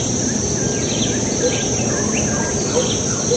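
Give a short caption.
Kalimantan rainforest ambience: a steady high insect drone over a faint low hum, with scattered bird chirps.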